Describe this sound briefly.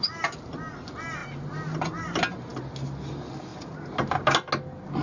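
Ratchet and socket clicking and clinking on steel suspension bolts as they are undone during a front lower control arm change.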